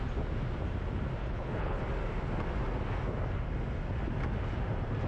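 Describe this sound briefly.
Wind buffeting an action camera's microphone while riding a motor scooter: a loud, steady low rumble, with the scooter and passing traffic running underneath.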